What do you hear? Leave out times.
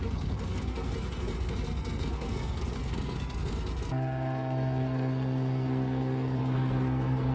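A floatplane's engine running steadily on the water, a continuous loud drone.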